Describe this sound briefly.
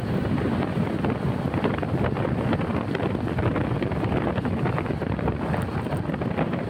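Wind buffeting the microphone at the side window of a moving Toyota Hilux, with road noise from the car underneath; a loud, steady rush.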